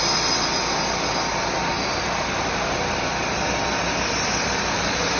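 Helicute Wave Razor toy quadcopter's small motors and propellers whirring steadily in flight. The sound grows a little fainter as it flies off, then a little louder again near the end.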